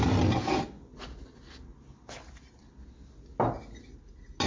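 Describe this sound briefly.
Riveted sheet-steel armour pieces set down on a wooden workbench.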